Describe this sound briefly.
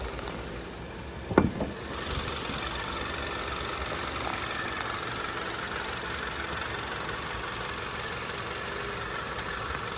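2015 Audi A3's 2.0-litre turbocharged four-cylinder engine idling.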